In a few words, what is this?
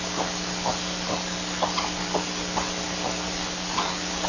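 eaglet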